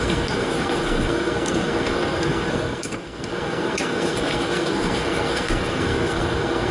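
Hex-bit hand driver tightening the bolts of a Chinese ATV clutch. The sound is faint, with a handful of sharp, separate metallic clicks as the bit seats in and turns the bolt heads.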